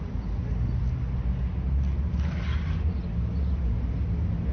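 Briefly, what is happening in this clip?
Steady low rumble of outdoor city background under crowd chatter.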